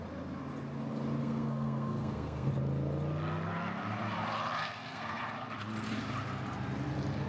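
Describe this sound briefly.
Race car engines running hard on a road course as cars go by, engine pitch rising as one accelerates.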